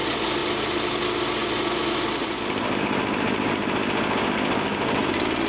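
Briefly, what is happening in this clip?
Portable bandsaw mill running, its engine driving the blade through a black cherry log. The engine note shifts abruptly a few times.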